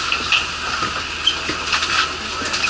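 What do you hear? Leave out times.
Inside an idling bus: a low steady engine hum with scattered light clicks and knocks through the cabin.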